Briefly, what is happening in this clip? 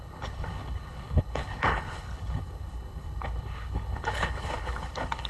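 Hands tearing meat off a rotisserie chicken: soft squishing and tearing with the plastic tray crinkling, and scattered clicks and taps.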